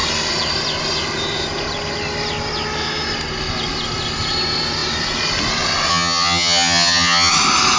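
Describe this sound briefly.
90 mm electric ducted fan of a Freewing Eurofighter Typhoon RC jet whining in flight, its pitch sliding up and down as it manoeuvres.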